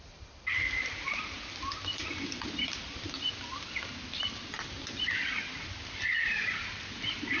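Unseen animal's short chirping calls mixed with sharp clicks and rustling, starting abruptly about a second in.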